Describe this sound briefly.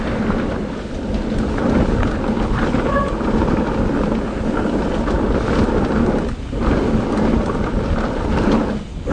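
Mountain bike descending a gravel trail at speed.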